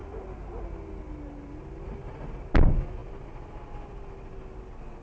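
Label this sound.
motorcycle engine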